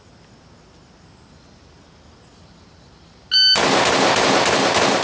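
A shot timer beeps, then an AR-style rifle fires a rapid string of about seven shots in roughly two seconds, starting a little over halfway through, after a few quiet seconds.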